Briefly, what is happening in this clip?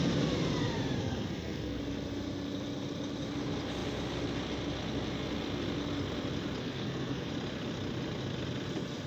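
Heavy truck's diesel engine held at steady high revs under load.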